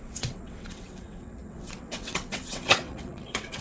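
Tarot cards being shuffled by hand: a scattering of light, irregular card clicks and flicks, the sharpest about three quarters of the way through.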